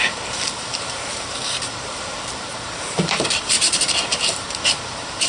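Paper stencil cutout being handled, giving a cluster of small scratchy clicks and taps about halfway through and one more tap near the end.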